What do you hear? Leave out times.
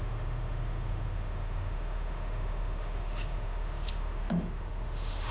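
Steady low rumble with a faint steady hum underneath.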